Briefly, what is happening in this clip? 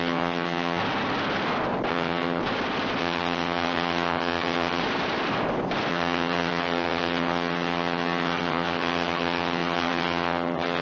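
Steady din of warplane engines and machine-gun fire from an aerial dogfight, one dense unbroken mass of noise that dips briefly a few times.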